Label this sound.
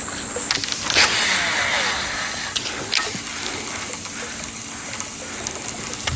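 insects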